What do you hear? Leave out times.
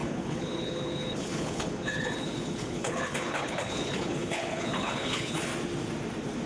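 Rotor aluminium die-casting machine running: continuous machinery noise with a thin high tone that comes and goes.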